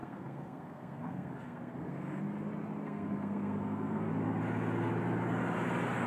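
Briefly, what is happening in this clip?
A vehicle passing by.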